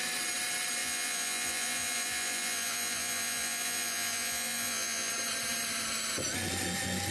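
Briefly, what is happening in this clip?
Cordless drill running steadily under load, boring a mounting hole for a pedal cover, its battery nearly flat.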